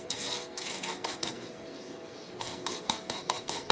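Quick, even rubbing strokes on a wooden bowl as thinned black urushi lacquer is worked into the wood for the first sealing coat (kiji-gatame). There are about four to five strokes a second, with a pause of about a second midway.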